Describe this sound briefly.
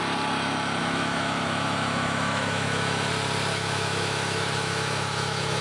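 Small open-frame portable generator's engine running steadily and loudly, heard close up. It is under load, powering the fish tanks' air blowers.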